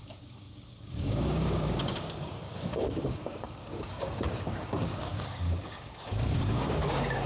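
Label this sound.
car engine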